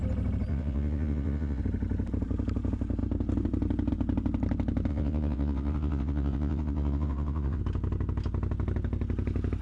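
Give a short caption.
CFMoto 1000 ATV's V-twin engine running steadily at an even pitch.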